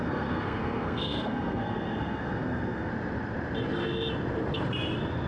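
Motorcycle running along a city street in traffic, a steady engine, wind and road noise, with vehicle horns tooting from surrounding traffic about half a second in and twice more around three and a half to four and a half seconds in.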